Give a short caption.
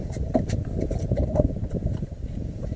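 Wind buffeting an action-camera microphone: an irregular low rumble that rises and falls in gusts, with a faint steady hum underneath.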